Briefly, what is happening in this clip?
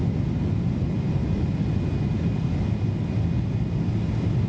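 Steady low cabin roar of a Boeing 777-300ER on final approach with flaps extended: its GE90 turbofan engines and rushing airflow heard through the cabin wall, with a faint steady high whine over it.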